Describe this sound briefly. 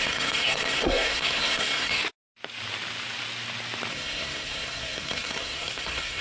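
Heavy rain falling on dense leaves and a wet brick path: a steady hiss with scattered drop patter.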